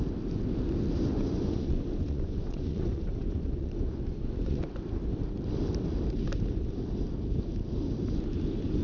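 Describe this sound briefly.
Wind buffeting a helmet-mounted camera's microphone as a snowboarder rides downhill: a steady, loud rumble.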